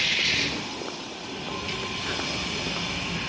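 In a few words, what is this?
hiss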